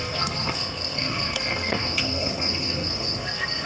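Crickets trilling steadily in a high-pitched continuous chirr, with two faint sharp ticks about two seconds in.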